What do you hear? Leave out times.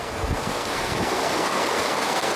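Creek water rushing over rapids below a small waterfall, a steady noise that grows gradually louder.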